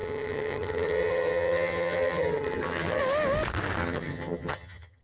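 FPV quadcopter's electric motors whining at a steady pitch, then several tones wavering as the throttle and motors change about three seconds in, with a sharp knock near the end before the motor sound falls away.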